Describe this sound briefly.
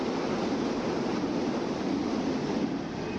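An electric locomotive hauling a long goods train passes close by, and its steel wheels on the rails make a loud, steady rumble.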